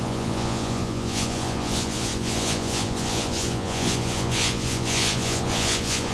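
Paint brush scrubbing resin onto a closed-cell foam bulkhead in quick back-and-forth strokes, about three a second, with a hiss on each stroke. A steady low hum runs underneath.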